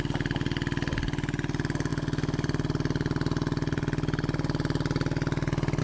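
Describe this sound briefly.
A small engine running steadily at an even pitch, with no revving.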